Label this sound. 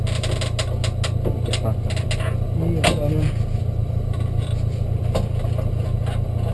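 car engine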